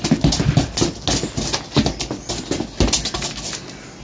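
A football being tapped and rolled under trainers on stone patio paving: a run of light, irregular taps and scuffs, briefly quieter about three and a half seconds in.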